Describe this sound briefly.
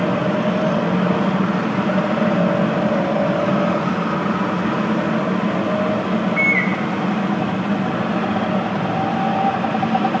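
Motor scooter engines and street traffic making a steady, muffled hum.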